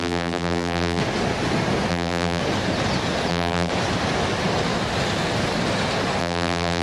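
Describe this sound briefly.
Freight train of hopper cars and boxcars rolling steadily past, a continuous rumble of wheels on rail.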